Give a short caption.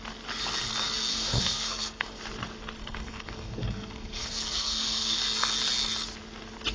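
Fishing reel cranked fast in three long spurts, taking in line as the boat closes on a hooked fish, over the steady hum of the boat's motor.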